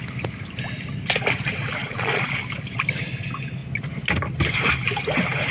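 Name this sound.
water splashing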